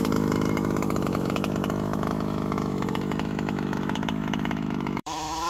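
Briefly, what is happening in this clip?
Two-stroke petrol engine of a 1/5-scale HPI Baja 5T RC truck with a tuned pipe.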